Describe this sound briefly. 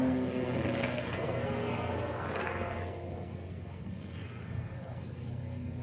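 Propeller-driven aerobatic plane's engine and propeller droning.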